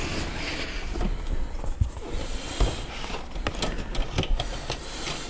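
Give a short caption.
Handling and unpacking of a plastic model kit: the cardboard box and plastic sprues rustle, with irregular small clicks and knocks.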